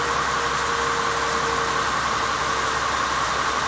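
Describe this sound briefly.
KiHa 47 diesel railcar idling with a steady hum.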